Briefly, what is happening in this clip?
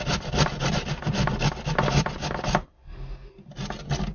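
A carrot being grated by hand on a flat stainless-steel grater.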